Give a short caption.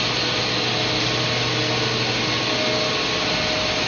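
An 80+50 PVC audio cable extrusion line running at high line speed gives a steady mechanical whir and hum.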